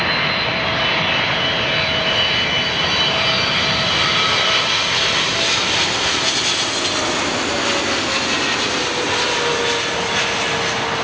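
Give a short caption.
Turkish Airlines Boeing 777-300ER's twin GE90 turbofans running on final approach, a steady roar with a high whine that grows louder as the jet comes overhead.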